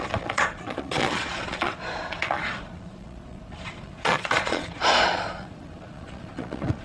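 Kitchen handling sounds: scattered knocks and clinks against a metal mixing bowl, with two short spells of rustling from a paper flour bag.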